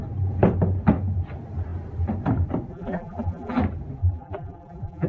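Hard-plastic clicks and knocks of a DeWalt tool case being handled and its latches unclipped to open it: about nine sharp clacks, irregularly spaced.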